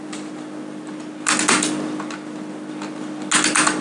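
Computer keyboard being typed on in two quick bursts of a few keystrokes, about one and a half seconds in and again near the end, over a faint steady hum.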